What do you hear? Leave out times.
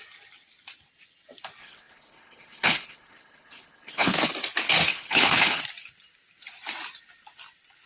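Oil palm harvesting with a dodos, a chisel blade on a long pole, jabbed into the palm's frond bases: irregular sharp cracks and chops with rustling and crashing of palm fronds and leaves.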